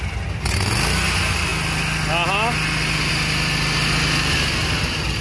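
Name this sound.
lawn mower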